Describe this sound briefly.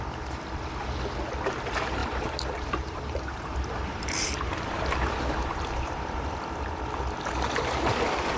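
Sea water lapping against breakwater rocks over a steady low hum, with a few faint clicks.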